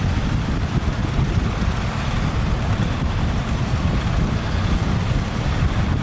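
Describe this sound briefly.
Steady rumble of wind on the microphone and heavy surf breaking, with an outrigger fishing boat's engine running underneath as the boat pushes through the waves.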